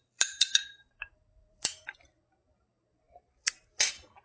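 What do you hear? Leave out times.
A long metal bar spoon stirring in a glass.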